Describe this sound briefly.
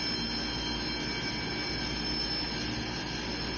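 An EMU3000 electric multiple unit standing at the platform with its doors open: a steady hum with several high, steady whining tones from its on-board equipment.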